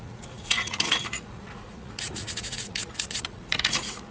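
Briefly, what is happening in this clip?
Steel wax-carving tool scraping fine detail into a hard jewelry carving wax, in three bursts of quick scratchy strokes over a low steady hum.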